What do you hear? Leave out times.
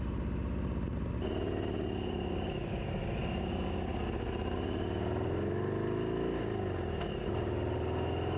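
Custom Harley-Davidson Low Rider S motorcycle with a 131 cubic inch Milwaukee-Eight V-twin and S&S Super Street 2-into-1 race exhaust, running under way.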